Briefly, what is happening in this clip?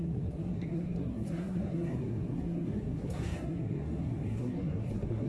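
Airbus A330-300 jet engines and airflow heard from inside the cabin while climbing out after takeoff: a loud, steady roar with a constant low hum.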